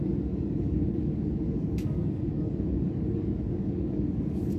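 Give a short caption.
Steady low rumble of a jet airliner taxiing, heard from inside the passenger cabin, with a few light clicks.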